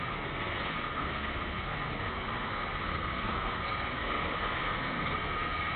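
Steady ambient noise of an indoor swimming pool hall, with a constant hum at two pitches and no distinct splashes standing out.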